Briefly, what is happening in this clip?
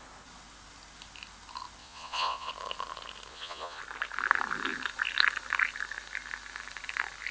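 Metal cooking utensils.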